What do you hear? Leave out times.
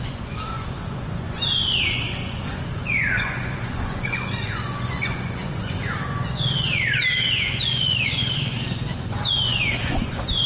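Birds calling: many short whistles, each sliding downward in pitch, repeated over and over and sometimes overlapping, over a steady low hum.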